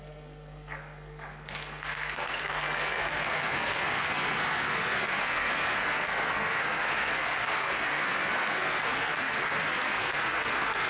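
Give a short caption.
Audience applause.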